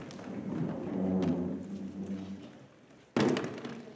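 Chairs scraping and shifting on a wooden gym floor as a roomful of people stand up, with a loud thump about three and a half seconds in.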